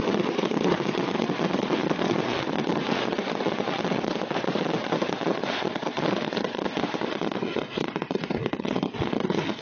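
Massed fireworks going off in a dense, unbroken barrage of bangs and crackles, many shells bursting at once.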